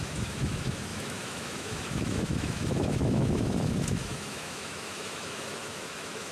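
Steady rain falling during a thunderstorm. A low rumble of thunder builds about two seconds in, is loudest around the middle and fades out a couple of seconds later.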